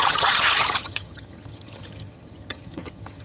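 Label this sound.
water splash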